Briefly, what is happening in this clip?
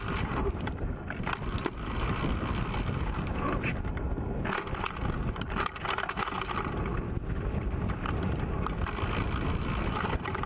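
Mountain bike riding fast down a dirt 4X track: a loud, steady rumble of tyres on hard-packed dirt and rushing air, broken several times by sharp knocks from bumps, jumps and landings.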